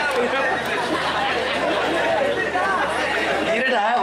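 Overlapping speech: several voices talking at once in a loud, continuous jumble.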